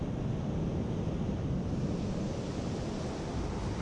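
Steady wind rumbling on the microphone over the wash of surf on the beach.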